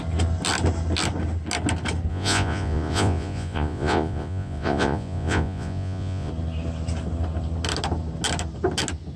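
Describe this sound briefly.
Hand ratchet with a 10 mm socket clicking in irregular runs of quick clicks while a stubborn bumper bolt is worked loose, over a steady low hum.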